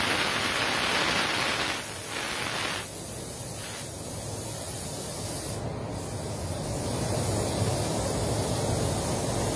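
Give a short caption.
Compressed-air paint spray gun hissing as it sprays base coat in a spot repair.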